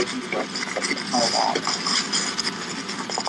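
Handcuffs ratcheting shut: a quick run of sharp metal clicks near the end, amid clothing rustle from a pat-down.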